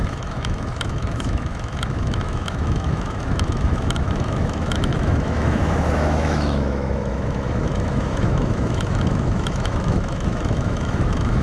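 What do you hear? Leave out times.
Road bicycle riding on asphalt: steady wind rushing over the handlebar-mounted action camera's microphone, with tyre noise and scattered small ticks.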